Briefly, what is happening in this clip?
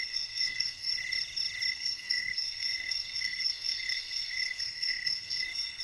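Night chorus of crickets chirping together.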